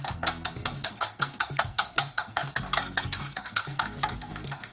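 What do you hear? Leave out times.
Raw eggs being beaten with a wooden chopstick in a stainless steel bowl.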